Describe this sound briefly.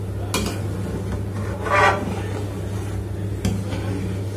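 Metal ladle stirring thickening milk in a metal kadhai, scraping along the bottom of the pan to keep the milk from sticking and scorching, with a few short scrapes and knocks.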